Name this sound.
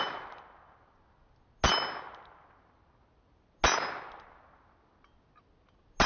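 revolver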